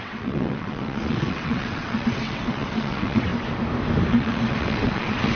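Steam locomotive working hard with a passenger train as it approaches: a steady rumble of exhaust and running gear that grows louder.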